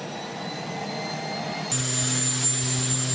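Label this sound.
engine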